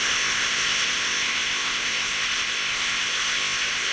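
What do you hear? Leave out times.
Wind rushing over a camera mounted on a glider's wing in flight: a steady, even hiss.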